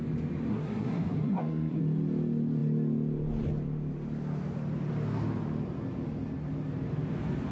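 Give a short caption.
Steady low rumble of motor vehicles running, with a few faint clicks.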